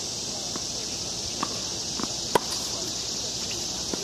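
Tennis ball struck by rackets and bouncing on an outdoor hard court: a handful of sharp pops, the loudest a little past halfway, over a steady high drone of insects.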